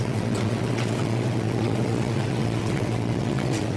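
Steady low machine hum at an even level, with a few faint clicks over it.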